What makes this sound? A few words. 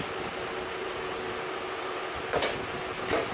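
hammer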